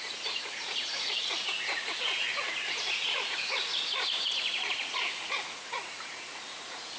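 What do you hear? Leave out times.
Songbirds singing in quick, busy trilling phrases, one run after another, over a steady murmur of flowing river water.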